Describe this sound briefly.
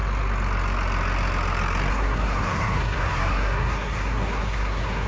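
John Deere 4850 tractor's turbocharged six-cylinder diesel engine running as the tractor drives.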